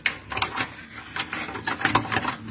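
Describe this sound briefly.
Crinkling and rustling of a coated paper sheet being pressed by hand onto the heating plate of a PVC window welding machine.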